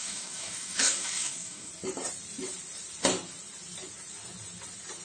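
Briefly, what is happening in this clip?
Onion-tomato masala sizzling in a stainless steel kadai as a spatula stirs it, frying the chilli and coriander powder until the raw smell cooks off.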